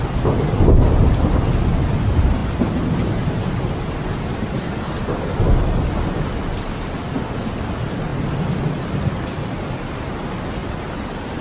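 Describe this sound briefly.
Rain falling steadily with thunder.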